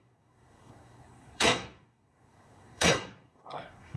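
Hammer tapping on a large impact socket set on a Stihl 028 chainsaw crankcase half, driving the case down over the crankshaft bearing so it seats against the other half: two sharp taps about a second and a half apart, each with a short ring.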